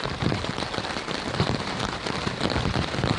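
Steady rain falling, with many irregular sharp taps of drops landing close by.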